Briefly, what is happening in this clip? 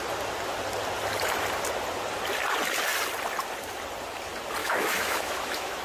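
Creek water running steadily over a shallow riffle.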